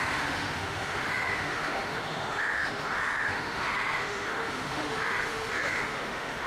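Crows cawing again and again, a short call about every second, over a murmur of crowd voices.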